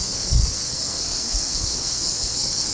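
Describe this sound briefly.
Steady high-pitched drone of an insect chorus from the trees, with a few low bumps of wind on the microphone.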